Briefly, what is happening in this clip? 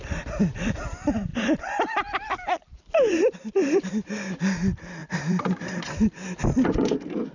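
Excited human voices, exclamations rather than clear words, over scattered knocks on the wooden boat.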